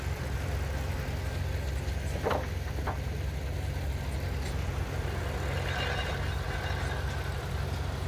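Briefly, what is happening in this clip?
Belt-driven circular sawmill powered by a Case steam engine, running with a steady low rumble.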